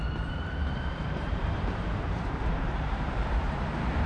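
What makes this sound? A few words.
siren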